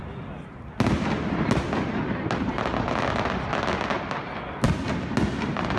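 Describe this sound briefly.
Aerial fireworks shells bursting.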